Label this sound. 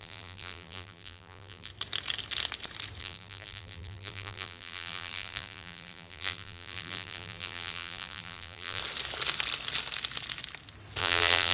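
slime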